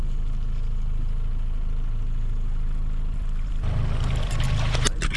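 Outboard motor on a trolling boat running steadily at low speed, a continuous low hum. About three and a half seconds in, a stretch of rushing noise with a few sharp knocks joins it as the fish is netted.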